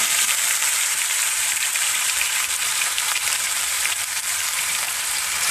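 Yogurt-marinated chicken pieces sizzling in hot oil in an iron kadai as they are dropped in, a steady, dense crackling hiss.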